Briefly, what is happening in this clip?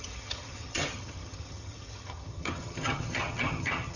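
Small tools and smartphone parts clicking and scraping during a phone teardown. A few separate sharp clicks come first.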